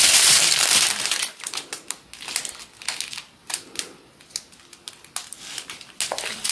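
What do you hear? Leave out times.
Clear plastic bags of diamond-painting resin drills crinkling as they are handled.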